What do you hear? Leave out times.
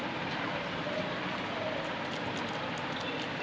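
A steel bowl is pressed and slid over soft coconut barfi mixture in a steel plate, giving faint soft scrapes and ticks over a steady background hiss.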